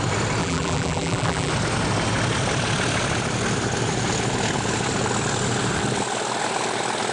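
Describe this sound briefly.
A pair of Class 37 diesel locomotives with English Electric engines working under power, heard from an open carriage window behind them as a loud, steady engine sound.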